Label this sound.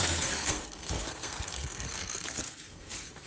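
plastic bag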